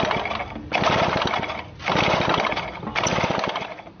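1950s David Bradley chainsaw's two-stroke engine pulled over with its recoil starter four times, about once a second. Each pull is a rapid clatter as the engine turns over without firing, because the magneto is giving no spark.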